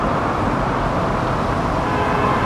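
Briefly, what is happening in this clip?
City street traffic.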